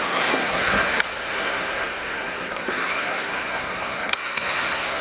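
Ice hockey skates scraping and gliding on the ice, with a few sharp knocks.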